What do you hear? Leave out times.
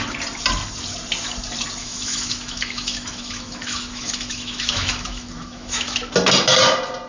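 Kitchen tap running into a stainless-steel sink while dishes are washed.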